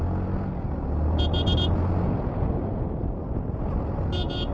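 Yamaha motorcycle engine running steadily under road and wind noise, picked up by an action camera's built-in microphone while riding. A horn beeps briefly twice, about one and a half seconds in and again near the end.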